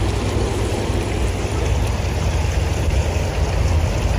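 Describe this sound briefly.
Steady running water, with a few small splashes as hands turn a large koi over in a shallow plastic bowl of water.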